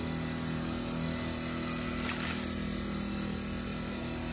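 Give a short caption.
Small petrol engine of a brush cutter (grass trimmer) running steadily at working throttle.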